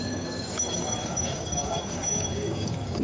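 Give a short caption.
A steel spoon clinking against an aluminium pot and plate, each click leaving a high metallic ring, over voices in the background.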